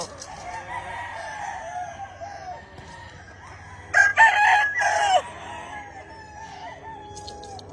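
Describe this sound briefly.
Gamefowl roosters crowing again and again.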